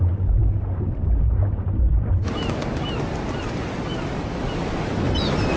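A low, muffled underwater rumble that cuts off suddenly about two and a half seconds in. It gives way to a steady rush of wind with a few short high chirps.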